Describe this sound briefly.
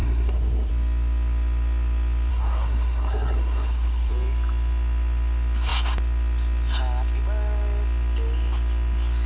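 Loud, steady electrical mains hum throughout. Faint voices from a video call on a phone come through now and then over it.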